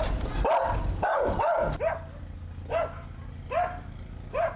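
A dog barking: a quick run of barks for about two seconds, then single barks roughly one a second.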